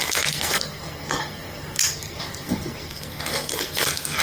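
Scissors snipping through a taped plastic mailer with a few separate sharp clicks, then the plastic packaging crinkling and rustling steadily as it is pulled open, starting about three seconds in.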